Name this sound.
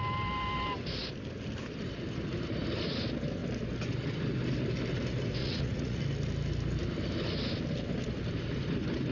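train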